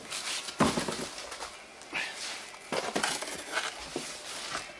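Bags of frozen meat being handled in a chest freezer: a sharp knock right at the start and another just under a second in, then crinkling plastic and small knocks as the frozen packs are moved about.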